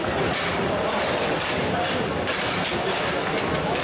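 Foosball play: a steady, dense clatter of ball knocks and rod clacks, with the continuous noise of a busy tournament hall.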